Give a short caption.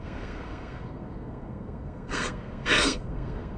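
A young woman crying quietly: about six short sobbing gasps and sniffs.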